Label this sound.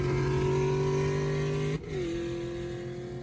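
car engine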